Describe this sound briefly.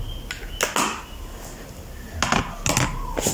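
Makeup products being handled: about eight sharp, irregular clicks and taps of plastic cases, with an eyeshadow palette being closed.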